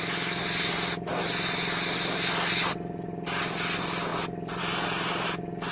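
Iwata airbrush hissing as it sprays paint in short passes, the air cutting off briefly four times as the trigger is released. A steady low hum runs underneath.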